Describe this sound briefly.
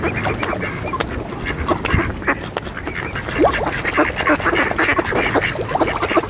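A group of mallard ducks quacking and chattering rapidly, in spells that rise and fall with short lulls between them.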